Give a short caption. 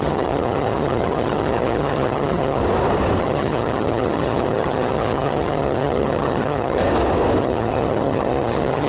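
Narrow-gauge Alishan Forest Railway train running through a tunnel, heard from inside a carriage: a loud, steady rumble of wheels on rail, echoing off the tunnel walls, with scattered clicks from the rail joints.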